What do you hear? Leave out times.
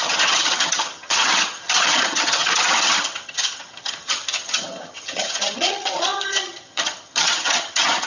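A Tyvek mailing envelope and paper shipping labels rustling and crinkling as they are handled, in repeated short bursts.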